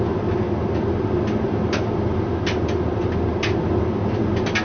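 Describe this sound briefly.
Hoover Link X Care HLX C10DRGR condenser tumble dryer running mid-cycle on its Lingerie programme: a steady hum of the drum and fan, with irregular light clicks scattered through it.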